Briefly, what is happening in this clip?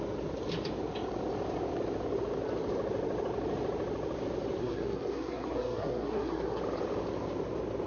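Steady drone of the hummer bows (guangan) on large traditional Balinese kites flying overhead, a low, even humming with a faint wavering tone above it.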